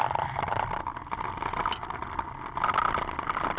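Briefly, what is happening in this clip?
Citroën Saxo VTS's four-cylinder engine heard from inside the cabin, driven hard around a track.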